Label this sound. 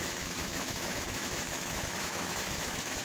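firecrackers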